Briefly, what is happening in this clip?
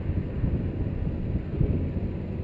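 Wind buffeting the microphone of a camera mounted on the outside of the car, in gusty low rumbles, over a faint steady hum from the MK3 Golf's 2.0-litre ABA four-cylinder idling.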